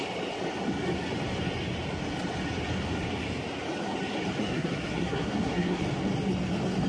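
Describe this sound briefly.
A passenger train passes close by.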